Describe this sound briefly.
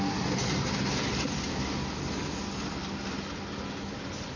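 CC 203 diesel-electric locomotive running light past at low speed, its engine running steadily with a few clicks from the track. The sound fades as it moves away.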